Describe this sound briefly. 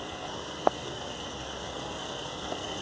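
Steady background hiss with a few faint, sharp clicks.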